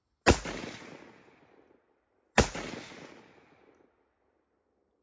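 Two single shots from a MAK-90 AK-pattern semi-automatic rifle, about two seconds apart, about a second and two and a half seconds in. Each shot trails off in a long echo.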